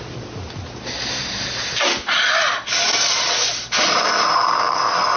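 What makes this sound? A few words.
hissing breath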